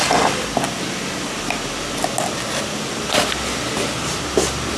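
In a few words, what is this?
bobbin handling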